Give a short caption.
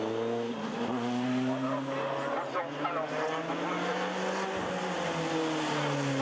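Tatuus Formula Renault 2000 single-seater's 2.0-litre four-cylinder Renault engine revving hard on a hill-climb run.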